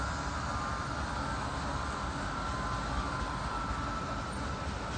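CSX diesel-electric freight locomotives passing close by in a lashed-up consist. Their engines and wheels make a steady, loud rumble, with thin steady high tones over it.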